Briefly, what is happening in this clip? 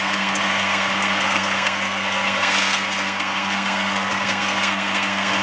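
Agri World FTCD-160.15 tractor-mounted stump grinder at work: the tractor engine and the grinder's rotor running steadily as it chews through stumps, roots and soil, a loud, even drone with a constant low hum.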